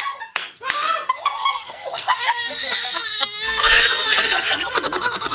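Two women laughing hard, in bursts of rapid ha-ha pulses from about three and a half seconds in, while an infant cries.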